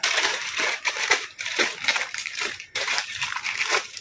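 Thin clear plastic packaging crinkling as it is handled around a belt buckle, with a brief pause about three seconds in.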